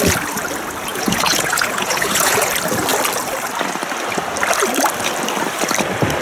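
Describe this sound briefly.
River water rushing and splashing around a small rowed boat.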